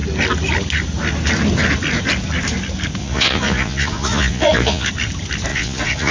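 Ducks quacking in short, scattered calls as they gather for food, with a louder call about three seconds in, over a low steady rumble.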